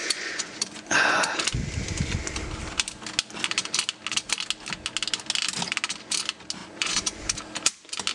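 Hard plastic parts of a Transformers Armada Jetfire and Optimus Prime toy clicking, scraping and rattling in a dense run of small clicks as the shield piece is pushed and worked onto the chest. Its two small hooks are hard to seat, hence the repeated fiddling.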